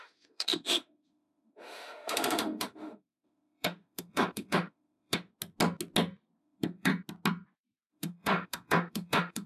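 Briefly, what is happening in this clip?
Small magnetic balls clicking and snapping together as rows and blocks of them are pressed into place, in bursts of rapid sharp clicks separated by short pauses.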